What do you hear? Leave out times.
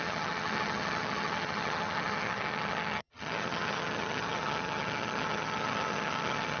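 Freshly overhauled Perkins diesel tractor engine running steadily under load during a load test.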